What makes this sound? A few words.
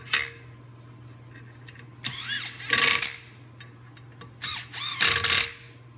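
power driver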